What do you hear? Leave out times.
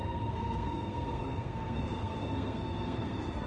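A CRH 'Hexie' high-speed electric train running along the station platform as it pulls in: a steady rumble with a high, even whine over it.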